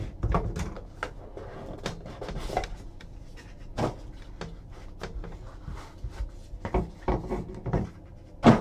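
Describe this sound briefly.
Knocks, taps and clicks from handling and opening 2016 Leaf Ultimate Draft trading-card boxes on a tabletop.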